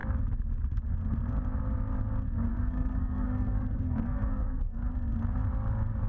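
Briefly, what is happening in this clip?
ATV engine running under way, its revs rising and falling as the throttle is opened and eased off, with brief drops in engine note several times.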